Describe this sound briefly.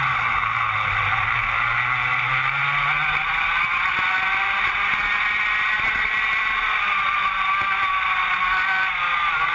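Rotax Max 125cc two-stroke kart engine running at high revs.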